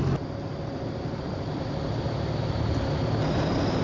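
De Havilland DH-83 Fox Moth's Gipsy Major inverted four-cylinder engine droning in flight, with wind rushing over the open cockpit. About half a second in, the sound drops abruptly to a quieter, lower drone, then slowly builds again.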